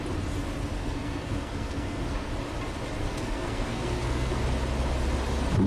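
Road and tyre noise inside the cabin of a 2012 Toyota Camry Hybrid driving on a wet road: a steady low rumble with a hiss over it, growing a little heavier about four seconds in. A short, loud low thump comes just before the end.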